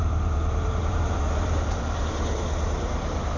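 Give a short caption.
An InterCity 125 (HST) arriving slowly.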